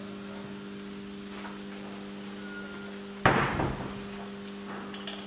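A compression tester's gauge and hose being handled and unscrewed from a cylinder: one sharp knock about three seconds in and a few light clicks near the end, over a steady low hum.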